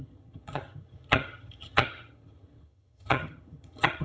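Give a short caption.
A large kitchen knife dices a yellow bell pepper on a wooden cutting board.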